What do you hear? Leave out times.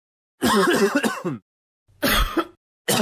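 A person coughing again and again: about fifteen short coughs and throat-clearings, each separate, with brief silences between them.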